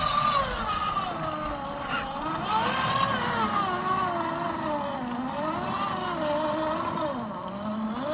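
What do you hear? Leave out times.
Electric motor and two-speed gearbox of an RC4WD Trail Finder 2 scale crawler whining, rising and falling in pitch with the throttle as the truck scrabbles and struggles up wet rocks.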